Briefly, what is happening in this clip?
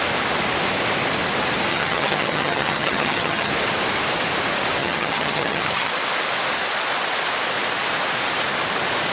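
Large waterfall in flood, a torrent of muddy water pouring and crashing over rocks.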